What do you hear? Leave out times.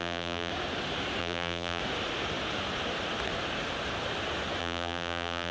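Steady rush of falling water from a waterfall, an even, unbroken roar, with a few faint clicks.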